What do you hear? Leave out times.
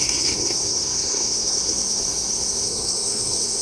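A steady chorus of insects, one continuous high-pitched trill that never breaks, over a low background rumble.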